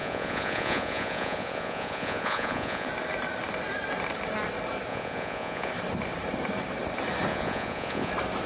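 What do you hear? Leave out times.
Insects buzzing and chirping.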